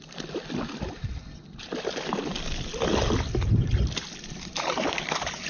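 Hooked salmon splashing at the water's surface as it is reeled in to the bank, in irregular sloshes.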